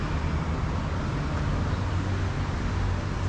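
Steady road traffic from an adjacent city street: a continuous low rumble of passing cars.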